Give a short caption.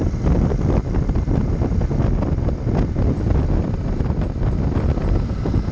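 Royal Enfield Interceptor 650 parallel-twin riding at a steady cruise, its engine running under heavy wind rush buffeting the microphone. The level stays even throughout, with no gear changes or revving.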